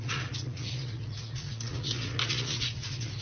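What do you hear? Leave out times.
Paintbrush dabbing and brushing thin paint onto a maple leaf on paper: soft, irregular bristle scratches, over a steady low hum.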